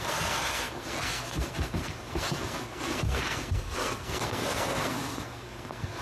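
Fabric rustling and rubbing against a large inflated balloon as it is handled and squeezed, with several dull low thumps in the first half.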